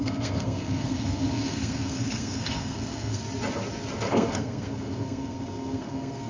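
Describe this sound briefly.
Metal tongs scraping and clicking on a smoker's steel grate as pieces of smoked beef are lifted off and set on a metal sheet pan.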